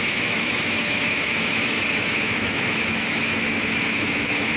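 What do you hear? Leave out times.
Heidelberg sheet-fed offset press running while it coats sheets: a continuous, even machine noise with a steady hiss and a faint hum.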